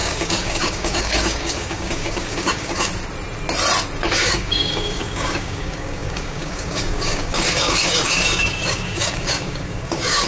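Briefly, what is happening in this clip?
Metal spatula scraping and stirring a thick khoya (mawa) barfi mixture around an aluminium kadai, in irregular rasping strokes against the pan with a few louder scrapes. The mixture of khoya, sugar, cardamom and almonds is being stirred continuously as it cooks.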